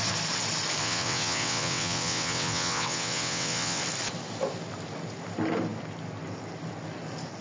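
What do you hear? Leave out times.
Beef and potato curry sizzling in a non-stick frying pan.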